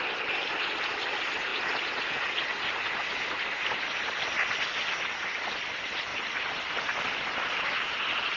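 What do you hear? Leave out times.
Musique concrète.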